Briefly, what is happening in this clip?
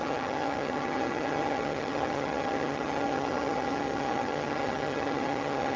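Steady hum and hiss of a powered-up Mazak CNC lathe standing idle, its fans and electrics running with a few steady tones.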